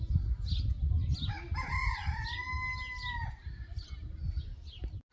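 A rooster crowing once, one long arching call of about two seconds, over a steady low rumble with small chirps of other birds. The sound cuts off suddenly about four and a half seconds in.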